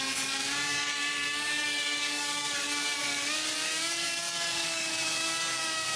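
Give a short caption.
RC blimp's small electric propeller motors whining at full thrust as the blimp climbs.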